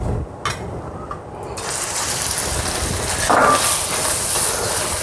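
Marinated shrimp sizzling in oil in a stainless steel wok, a steady hiss that starts about two seconds in after a small clink. There is little spattering or popping because the shrimp were patted dry before going in.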